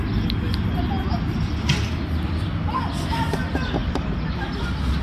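Outdoor park ambience: a steady low rumble with faint, scattered bird chirps.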